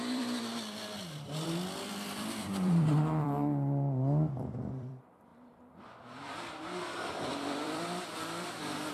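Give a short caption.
Rally car engines revving hard on a snow stage, the pitch climbing and dropping again and again through gear changes and lifts, with several cars passing in turn.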